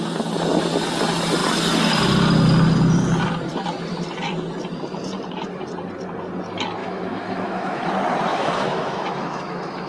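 Rushing wind noise on a handheld camera's microphone while riding an electric bike, over a steady low hum. It swells loudest about two to three seconds in, eases, then rises a little again near the end, with a few faint ticks in between.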